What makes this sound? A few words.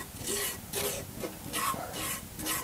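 spoon stirring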